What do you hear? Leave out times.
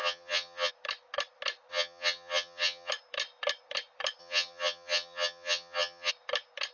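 Stopwatch-style clock ticking: a rapid, even train of sharp ticks that keeps a steady pace.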